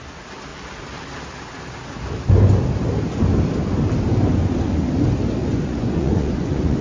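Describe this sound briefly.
Heavy rain falling steadily.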